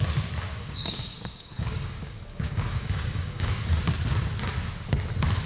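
Basketball being dribbled on an indoor gym's hardwood court, a run of low bounces, with a few brief high squeaks about half a second in.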